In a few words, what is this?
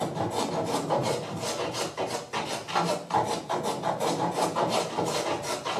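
hand plane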